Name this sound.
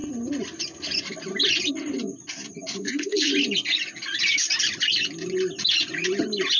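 budgerigar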